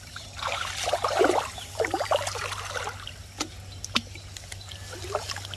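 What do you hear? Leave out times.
Water splashing and streaming off a small mesh fish trap as it is lifted and shaken in shallow floodwater.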